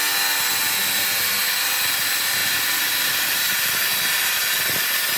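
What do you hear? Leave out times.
Abrasive chop saw cutting through a metal exhaust dump tube.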